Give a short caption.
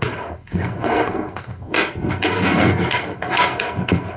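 Hands pressing a chin strap's snaps onto a football helmet's plastic shell: irregular clicks, knocks and plastic rubbing, the new snaps stiff to seat.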